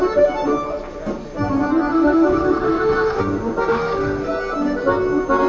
Anykščiai, Lithuania, train station
waiting for a tourists train
31 August 2014, 10:50